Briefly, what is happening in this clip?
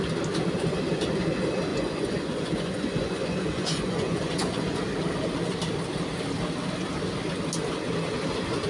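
Passenger coaches of an express train rolling past: a steady rumble of wheels on the track.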